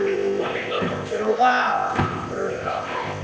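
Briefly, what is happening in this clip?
A basketball bouncing on a hardwood gym floor as a player dribbles, several irregular bounces, with players and spectators shouting and calling out in the echoing gym.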